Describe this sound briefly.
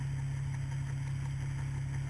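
Light aircraft engine and propeller running steadily through a landing.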